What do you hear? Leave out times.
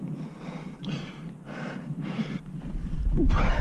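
A rock climber breathing hard with effort while climbing: a quick series of sharp breaths.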